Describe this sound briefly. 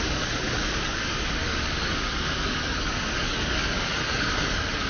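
Busy city street traffic, with buses and cars running and passing on rain-wet roads: a steady, loud rumble with the hiss of tyres.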